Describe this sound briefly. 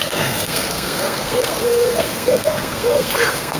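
A dove cooing faintly, a run of low, wavering calls.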